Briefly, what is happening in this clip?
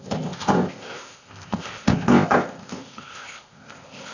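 Mesh grille inserts being handled and pressed into the slots of a Jeep TJ's textured grille.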